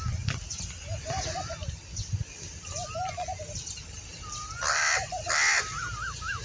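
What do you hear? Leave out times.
House crows cawing.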